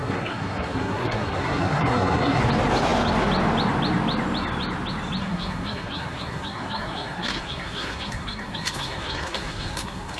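A bird singing a long trill of rapid, high chirps, about five a second, mixed with a few slurred notes. A broad rushing noise swells and fades within the first few seconds.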